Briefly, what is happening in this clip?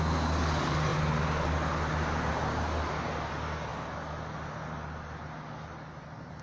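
A motor vehicle passing close by.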